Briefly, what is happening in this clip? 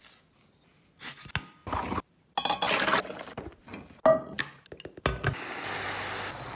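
A fast-cut series of kitchen handling sounds during steak cooking: repeated thunks, knocks and clinks of utensils and cookware on a counter, broken by two stretches of steady sizzling from the pan.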